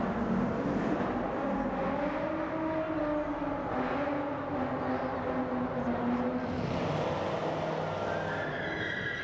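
A car doing a burnout: the engine revs hard with a wavering pitch while the tyres spin and squeal, loud and continuous. Near the end a higher-pitched squeal rises.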